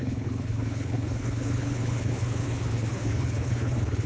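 ATV engine running close by at a steady, loud pitch as the quad is ridden along.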